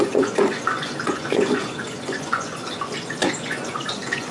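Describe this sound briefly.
Scattered light clicks and taps of a hand tool on small metal parts of an opened two-stroke moped engine crankcase, as an E-clip is worked off the starter interlock. There are about eight separate clicks, irregularly spaced.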